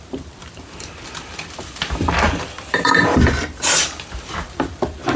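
Light clicks and rustles of hands handling tools and wiring on a wooden workbench, with a few sharper knocks about three seconds in and a brief hiss just after.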